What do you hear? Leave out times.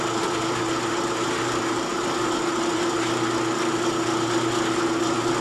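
Roll-up shop door being raised by its electric opener.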